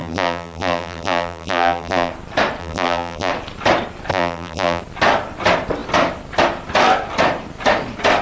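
Steady rhythmic knocking: a sharp strike a little more than twice a second, each with a brief ringing tail.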